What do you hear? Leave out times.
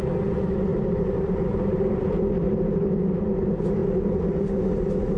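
Wind buffeting the microphone of a bike-mounted GoPro Session on a road bike descending at speed.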